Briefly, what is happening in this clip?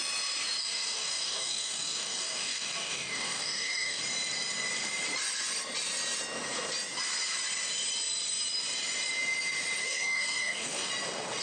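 Freight train of autorack cars rolling past, its steel wheels squealing against the rails in several shrill, shifting tones over the steady rumble of the cars.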